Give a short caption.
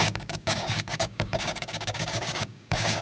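Pencil writing rapidly on paper, shorthand-style: quiet, continuous scratching strokes broken by many brief pauses as the pencil lifts.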